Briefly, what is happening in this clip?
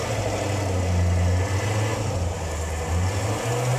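Chevrolet Corvette C7's 6.2-litre V8 idling steadily with its AFM valve lifters freshly replaced, running without misfire and without valve-train noise.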